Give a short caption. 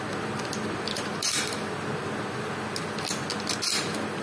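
Derya Carina CMX-100 shotgun being handled.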